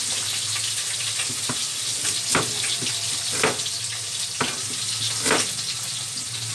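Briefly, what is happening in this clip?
Kitchen knife cutting an onion into quarters on a plastic cutting board: about seven sharp knocks, irregularly spaced, as the blade hits the board. A steady hiss runs underneath.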